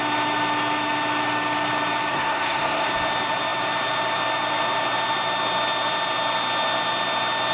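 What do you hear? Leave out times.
Electric blower on a wood gasifier's outlet running steadily, a motor whine with several fixed tones over the rush of gas being drawn through and blown out.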